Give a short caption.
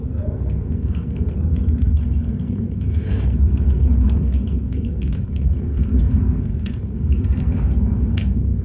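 Sparse light clicks and scrapes of small metal and plastic parts of a Colt 1911 CO2 BB pistol being handled, with a small screw being turned in the slide by a screwdriver, over a steady low hum.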